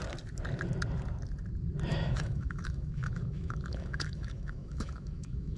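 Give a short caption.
Scattered small clicks and rustles as a just-caught bass hanging on the line is grabbed and handled over the rocks, with a steady low rumble underneath.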